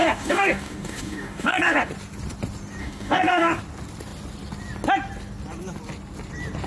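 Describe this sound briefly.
Short loud vocal calls, about seven at irregular intervals, each arching up and down in pitch.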